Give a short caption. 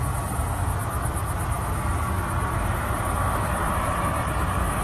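Insects in the grass chirring steadily, a high, fast, even pulsing, over a faint low rumble.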